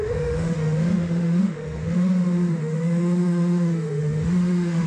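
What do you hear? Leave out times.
Brushless motors and propellers of an iFlight Nazgul Evoque F5 5-inch FPV quadcopter whining, their pitch sweeping up and down with the throttle over a rush of air, heard from the camera riding on the drone.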